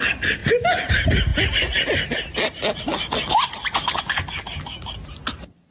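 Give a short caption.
Fast, even puttering, like a small motorcycle engine.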